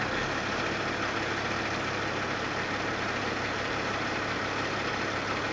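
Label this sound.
truck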